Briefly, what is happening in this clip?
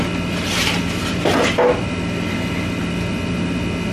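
Unboxing a new Nespresso coffee machine: cardboard and packaging being handled, with scattered knocks and clicks as parts are lifted out and set down, over a steady low hum.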